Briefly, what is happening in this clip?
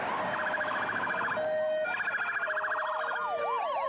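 Ambulance and police car sirens sounding together.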